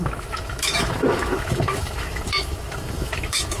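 A spoon stirring food reheating in an enamel pot, with a few sharp clinks of the spoon against the pot: about a second in, midway, and a couple near the end.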